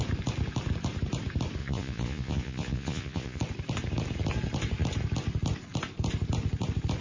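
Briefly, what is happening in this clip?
Many machine guns firing full-auto at once, a dense, continuous rattle of overlapping shots.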